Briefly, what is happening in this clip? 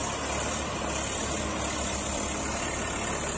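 Diesel farm tractor engines running steadily under load while hauling a heavily loaded sugarcane trolley.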